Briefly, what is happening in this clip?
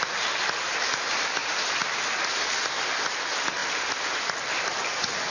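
Congregation applauding: many people clapping steadily.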